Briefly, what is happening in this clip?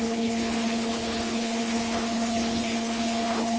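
Pressure washer running steadily: the motor and pump hum at a constant pitch under the hiss of the high-pressure water jet blasting black algae off concrete.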